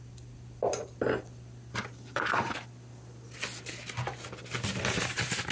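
Paper packaging being handled: a soft rustling and crinkling that grows busier over the last two seconds, after a few brief quiet sounds of items being moved on the desk.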